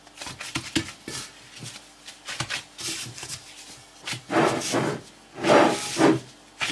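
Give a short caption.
Sourdough bread dough being kneaded by hand on a plate: irregular sticky squelching and rubbing, with a few sharp taps against the plate.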